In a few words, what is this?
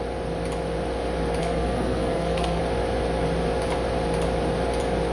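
hum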